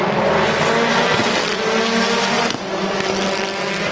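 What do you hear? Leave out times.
A pack of British Touring Car Championship cars racing through a bend, several 2.0-litre turbocharged four-cylinder engines running at once and overlapping, their notes rising and falling in pitch through gear changes.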